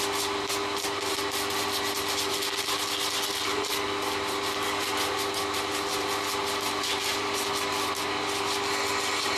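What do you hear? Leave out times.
Shaving brush swirled quickly over a lathered face: a faint, rapid, continuous bristly rubbing of many short strokes, over a faint steady hum.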